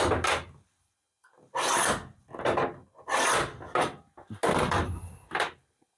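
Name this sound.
scriber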